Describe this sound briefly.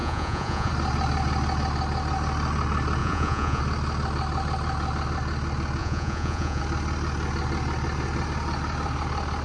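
Third-generation Dodge Ram's 5.9 L Cummins inline-six turbo diesel idling steadily.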